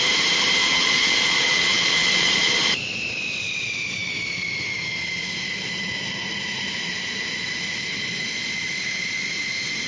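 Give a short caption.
Fighter jet engine running on the ground, a loud, steady high-pitched turbine whine.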